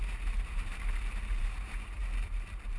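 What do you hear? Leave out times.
Wind rushing over a microphone mounted on the outside of a moving vehicle, with a steady low rumble of road and tyre noise.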